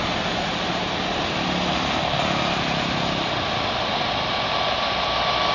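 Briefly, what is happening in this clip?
Jet airliner engines running steadily on landing approach, an Airbus A330 drawing closer.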